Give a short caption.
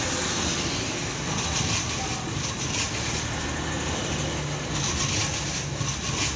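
A diesel multiple unit pulling away and fading.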